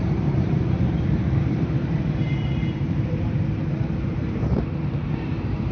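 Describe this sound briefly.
Steady street and traffic noise with a constant low hum underneath.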